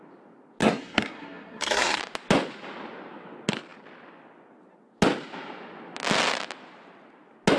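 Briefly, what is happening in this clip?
Bravo Fireworks 'O.B.M.' 500-gram aerial cake firing its 16 shots in sequence.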